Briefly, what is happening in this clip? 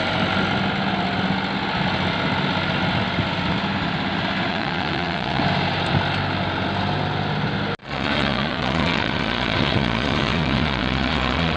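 Massey Ferguson 9500 Smart tractor's diesel engine running while the tractor pulls a clay mixer.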